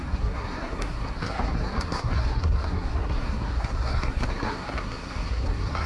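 Mountain bike riding fast down a natural dirt singletrack: wind buffeting the helmet camera's microphone, tyres rumbling over the ground, and scattered clicks and rattles from the bike hitting roots and rocks.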